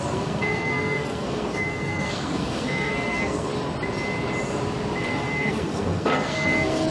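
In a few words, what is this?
forklift beeper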